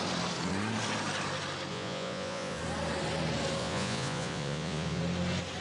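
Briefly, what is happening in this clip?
Racing trucks' big diesel engines running hard on track.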